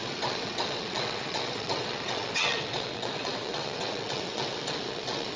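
CNC fiber laser tube cutting machine running: a steady mechanical hiss with an even clatter about three times a second, and one sharper metallic clack about two and a half seconds in.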